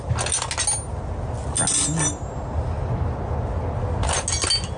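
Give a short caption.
Steel wrenches and sockets clinking against each other as they are picked up and set down on the pile, in irregular clusters of sharp metallic clicks.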